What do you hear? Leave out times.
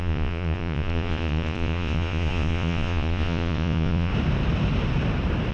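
Wind buffeting an action camera's microphone during paraglider flight.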